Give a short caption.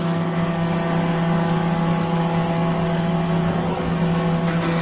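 CNC router spindle running steadily with a constant whine, its bit cutting a groove into a wooden door panel.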